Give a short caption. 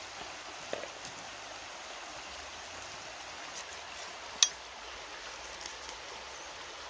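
Shallow river water running steadily over stones, with two sharp knocks.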